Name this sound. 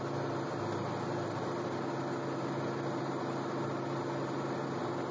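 engine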